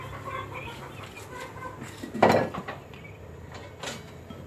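Dishes and utensils clattering as food is put onto a plate: one sharp knock about halfway through and a few lighter taps later, over a faint steady low hum.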